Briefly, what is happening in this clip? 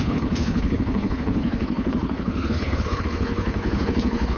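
BMW F650GS Dakar's single-cylinder engine idling with an even, regular pulse.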